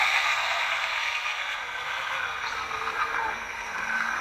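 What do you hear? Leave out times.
Electric motors and gearboxes of radio-controlled rock crawler trucks whining as they drive over gravel, the whine rising and falling in pitch with the throttle, over a steady hiss.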